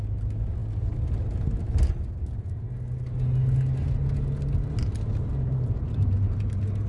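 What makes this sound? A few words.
vehicle engine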